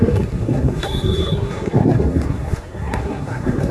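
A horse trotting on a soft dirt track, its hooves thudding dully, with the handler's footsteps running alongside.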